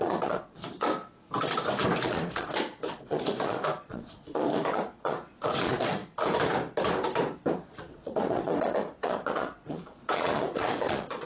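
Plastic sport-stacking cups clicking and clattering rapidly against each other and the stacking mat as they are stacked up and down through a cycle sequence; the clatter stops about eleven seconds in, followed by a couple of light taps.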